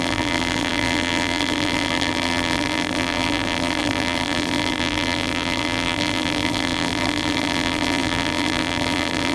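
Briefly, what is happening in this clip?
Steady machine hum holding several fixed tones, the strongest one low, with no change in level or pitch.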